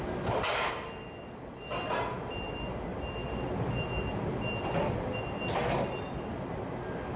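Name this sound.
forklift alarm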